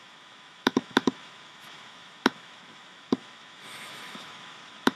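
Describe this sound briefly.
Clicks of a computer's pointing device.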